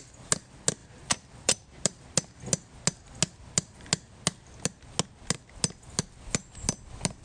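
A plastic tent stake being hammered into the ground through a hay net, with steady, evenly spaced strikes about three a second.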